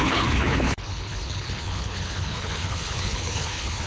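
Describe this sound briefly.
Street traffic.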